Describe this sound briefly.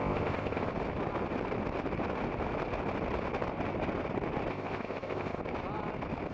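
Strong wind blowing across the camera microphone, a steady, unbroken rushing noise.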